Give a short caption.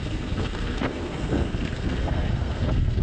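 Wind buffeting the microphone and tyres rolling on a dirt trail as a mountain bike rides downhill at speed.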